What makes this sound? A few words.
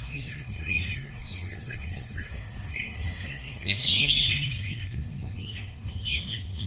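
bird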